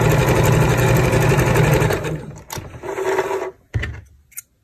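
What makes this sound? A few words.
sewing machine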